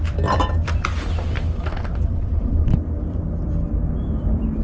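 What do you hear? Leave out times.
Hand tools handled on a wooden workpiece while measuring and marking a cut line: scattered clicks, clinks and short clattering knocks with a little scraping, over a steady low hum.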